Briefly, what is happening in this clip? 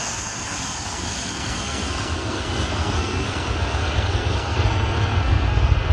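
Airliner jet engines at a runway.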